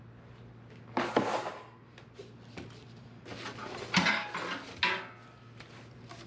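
Cardboard packaging being shifted and pulled about, with small metal parts clinking in their boxes, as parts are taken out of a barrel smoker's shipping carton. There is one burst of handling noise about a second in, and a longer run from about three and a half to five seconds in, with a sharp clink in the middle of it.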